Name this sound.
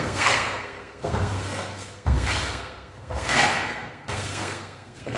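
floor squeegee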